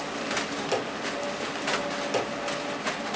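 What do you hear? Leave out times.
Packing machinery for pork scratchings running, a steady mechanical clatter with frequent irregular clicks and knocks.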